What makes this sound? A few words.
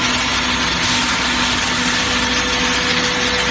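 hydraulic pump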